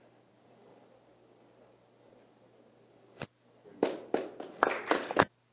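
A quiet room, a single sharp knock about three seconds in, then a short burst of audience applause starting about a second later and cutting off suddenly near the end.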